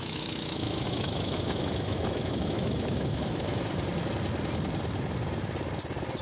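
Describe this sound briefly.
Minibike's small engine running steadily while riding along, its pulsing exhaust mixed with wind noise. The engine note shifts a few times as the throttle changes.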